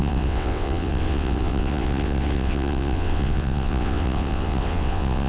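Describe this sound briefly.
Steady rumble of wind and rolling noise from a moving bicycle on a paved road, heard from a bike-mounted camera.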